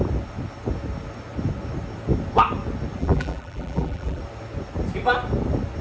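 A dog barking: two sharp barks a little under a second apart about halfway through, and a shorter call near the end.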